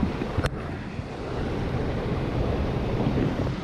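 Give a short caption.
Shallow mountain stream rushing over stones, with wind rumbling on the microphone.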